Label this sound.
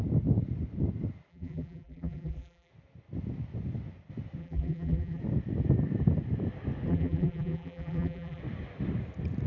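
wind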